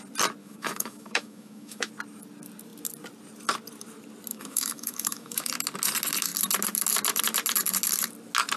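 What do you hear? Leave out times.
Metal hand tools and small steel parts clicking, clinking and scraping on a snowmobile primary clutch as its weight pins are taken out.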